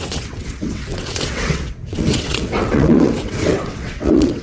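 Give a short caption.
Sulcata tortoise eating, biting and tearing at its food with irregular crunching bites.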